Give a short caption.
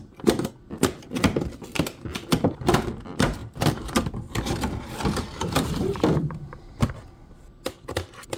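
Clear plastic and cardboard doll packaging being cut open with scissors and pulled apart by hand: a long run of irregular clicks, snips and crinkles.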